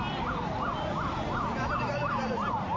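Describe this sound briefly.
Vehicle siren in a fast yelp.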